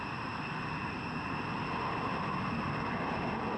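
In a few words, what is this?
ambient noise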